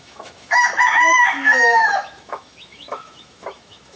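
A rooster crowing once, a long call of about a second and a half that falls at the end, followed by a few faint taps.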